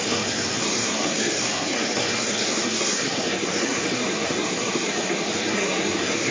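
Steady mechanical running noise of a large computerized sewing machine stitching heating wire onto fabric, blended with the even hum of the factory hall.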